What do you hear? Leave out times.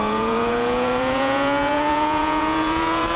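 Suzuki sport motorcycle engine under hard acceleration on track, with wind rushing over the microphone.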